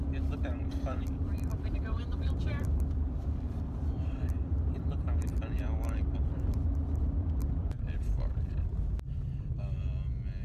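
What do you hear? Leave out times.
Steady road and engine rumble inside a moving car's cabin.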